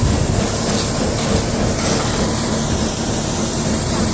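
Steaks sizzling on a gas grill: a steady hiss.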